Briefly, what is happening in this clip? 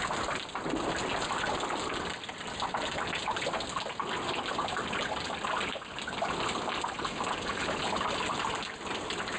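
Running water splashing steadily over rock, a continuous gushing hiss with no pauses.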